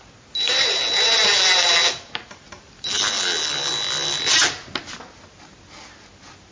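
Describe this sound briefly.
DeWalt impact driver driving screws into plywood.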